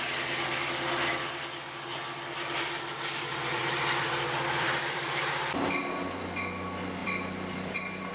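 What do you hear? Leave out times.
Passenger trains passing through a station.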